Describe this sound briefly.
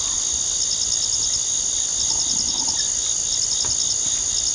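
Night chorus of jungle insects such as crickets, a steady high-pitched trilling with rapid pulsing.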